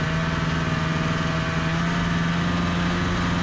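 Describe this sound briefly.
1974 Arctic Cat Cheetah 340 snowmobile's Kawasaki 340 two-stroke engine running steadily under load while breaking trail through snow.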